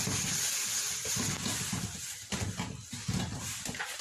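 Small lemons tipped from a plastic colander into a steel pot, knocking and thudding against the metal and each other in uneven bursts.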